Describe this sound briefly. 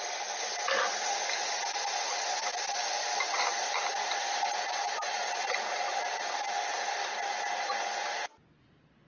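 Food sizzling in oil in a pot as it is stirred.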